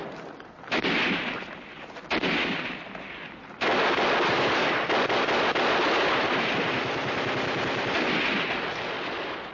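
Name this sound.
machine gun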